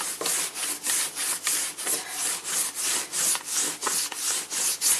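A rolling pin rolled quickly back and forth over floured pizza dough on a wooden board, an even rubbing rhythm of about three strokes a second.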